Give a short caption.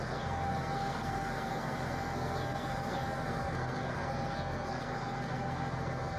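New Holland T7.290 tractor's six-cylinder diesel engine running as the tractor drives and manoeuvres.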